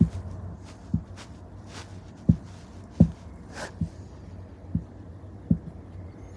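A series of soft, low thumps, about one a second, eight in all, over faint room noise.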